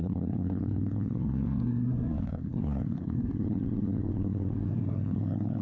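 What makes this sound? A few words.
motorcycle engine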